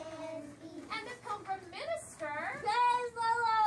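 Young children singing or chanting together, ending in one long, loud held note that starts about three seconds in and falls in pitch.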